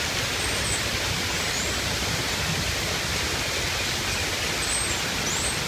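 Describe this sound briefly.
Steady rain falling, an even hiss with no break, with a few faint, short high chirps now and then.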